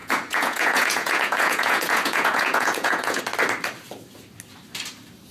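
Audience applauding, many quick claps that thin out and die away after about four seconds, with a couple of last single claps near the end.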